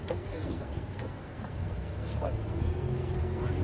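Catamaran's diesel engine running at low revs while the boat is manoeuvred into a berth: a steady low hum with a steady tone in it, growing a little louder about two and a half seconds in.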